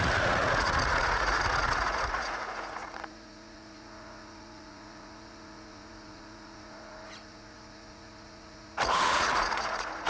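A 1/10 scale electric RC truggy heard from a camera mounted on the truck: motor and tyres running loud at speed, dying away as it slows and stops about three seconds in. While it stands there is a quieter steady hum of several tones, then two short loud bursts of throttle near the end as it pulls away.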